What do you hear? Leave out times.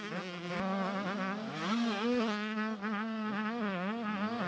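Motocross dirt bike engines revving hard, their pitch swinging up and down quickly as the throttle opens and closes through corners and jumps, over a steadier lower engine note.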